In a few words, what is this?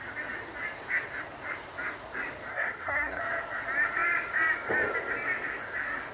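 bird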